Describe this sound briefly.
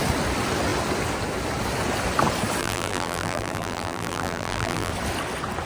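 Rushing river water as a canoe runs through a small rapid, waves splashing along the hull, with wind buffeting the microphone.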